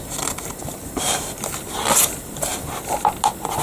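Glossy magazine page being turned and pressed flat by hand: soft paper rustling and swishes, with two sharp clicks in quick succession near the end.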